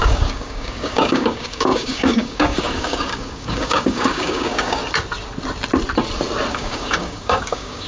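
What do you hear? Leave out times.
Cooking spoon knocking and scraping against a pot as stiff ugali (maize-flour porridge) is stirred and pressed.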